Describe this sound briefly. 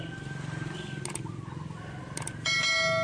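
Zebra dove cooing.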